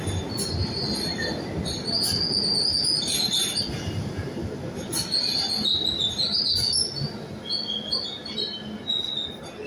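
London Underground 1972 Stock train running into the platform and slowing to a stop, with a steady low rumble of the steel wheels on the rails. High-pitched wheel squeals come and go, shifting in pitch, with a few sharp clicks along the way.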